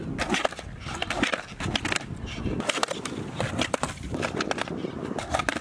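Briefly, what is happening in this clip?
Skateboard wheels rolling on asphalt, with repeated sharp clacks as the deck pops and lands and the board knocks against a concrete curb during ollie attempts.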